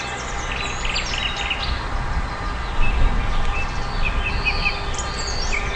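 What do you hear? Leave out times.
Small birds chirping repeatedly over a steady low rumble with a faint even hum.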